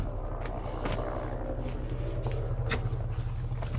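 Steady low mechanical hum, like a motor or engine running, with a few faint taps about a second in and near the end.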